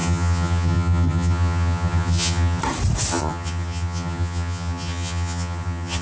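Freshly sharpened fabric shears closing with one sharp snip just after the start. After that comes light handling noise: scattered small ticks and knocks, and a couple of brief rasps around the middle as the shears are laid down on the cloth and the fabric is handled.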